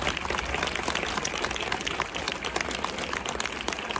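Crowd applauding: many hands clapping in a dense, irregular patter.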